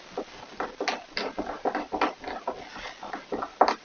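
Precision screwdriver turning a small screw into a plastic model part: a run of faint, irregular clicks and scratches, with one sharper click near the end.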